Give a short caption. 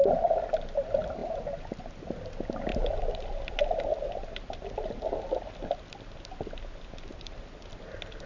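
Muffled underwater noise of a freediver swimming, heard through a waterproof camera housing.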